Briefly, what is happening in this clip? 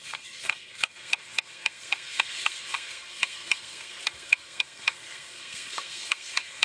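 Turkey thigh frying in oil in a Kazan Afghan pressure cooker.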